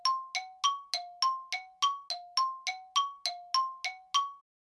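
A two-tone bell chime struck in alternation, low then high, about three strikes a second, sixteen strikes in all, each ringing briefly. It cuts off suddenly near the end.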